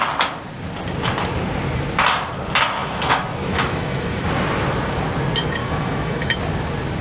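Aluminium crowd-control barrier sections clanking as they are handled and linked together. A run of sharp metal knocks comes in the first four seconds, then two lighter ringing clinks, over a steady background noise.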